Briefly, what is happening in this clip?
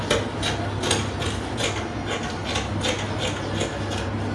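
Fabric scissors cutting through cloth around a pinned paper pattern.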